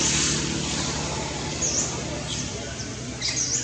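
A steady low motor hum runs throughout, with a few short high chirps from about two seconds in.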